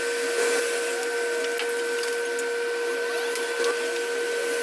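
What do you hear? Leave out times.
A small electric motor running with a steady, fixed-pitch hum, with a few light clicks and knocks from things being handled.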